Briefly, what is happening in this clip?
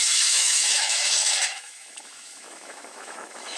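African elephants trumpeting in a series of loud, harsh blasts.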